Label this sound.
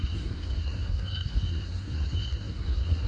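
insect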